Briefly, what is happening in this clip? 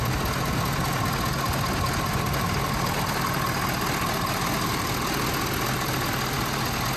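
6.7L Power Stroke V8 turbo diesel idling steadily.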